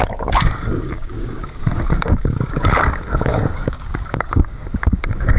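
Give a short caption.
Seawater gurgling and splashing close to the microphone.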